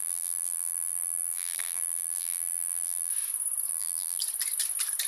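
Crickets chirring steadily at a high pitch. From about four seconds in, a fork beating an egg in a glass bowl adds quick clicks, about five a second.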